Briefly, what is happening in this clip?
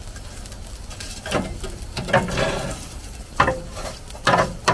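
Wood fire in an open grill crackling and popping at irregular moments.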